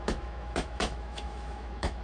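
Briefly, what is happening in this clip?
Rubber mallet tapping the handle of a blue-handled tool to drive new headliner fabric into the gap along a wooden trim board. The taps are sharp and come in quick groups of two to four with short pauses between.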